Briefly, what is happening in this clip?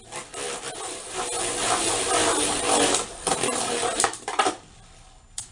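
Two Beyblade Burst tops, Judgement Joker and Noctimus, launched into a plastic stadium.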